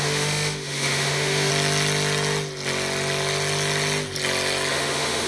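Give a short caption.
Mega truck engines held at high revs under heavy load as the trucks pull against each other in a tug-of-war, a steady engine tone with a regular pulsing.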